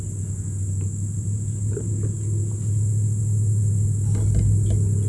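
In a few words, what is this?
pouring liquid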